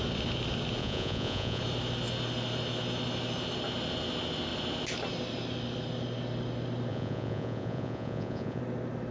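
Opened hard disk drive spinning with a steady high whine. About halfway through there is one sharp click as it powers down and the heads park, then the whine falls away as the platters spin down.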